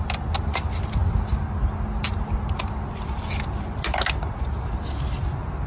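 Scattered light metallic clicks and clinks of a spark plug socket extension and cordless ratchet being fitted together and seated on the plug, with a short cluster of louder clinks about four seconds in.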